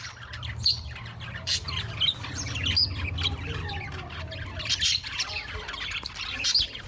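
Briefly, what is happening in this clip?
A flock of budgerigars in an aviary chattering without a break: a dense mix of fast chirps, warbles and harsh squawks from many birds at once.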